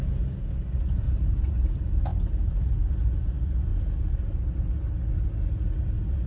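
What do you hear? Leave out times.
Jeep Gladiator driving along a wet gravel road, heard from inside the cab: a steady low rumble of engine and tyres, with a few faint ticks.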